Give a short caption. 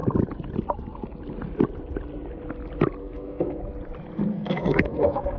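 Water sloshing and gurgling, with scattered knocks and clicks.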